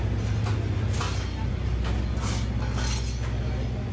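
A few short metallic clinks and rattles of clutch parts being handled in a Top Fuel dragster's pit, over a steady low machinery hum.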